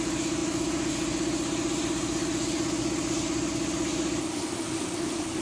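Compressed-air paint spray gun hissing with its air compressor running steadily while a coating goes onto a turned wooden vase. There is a strong even hum under a hiss, and the hum changes slightly about four seconds in.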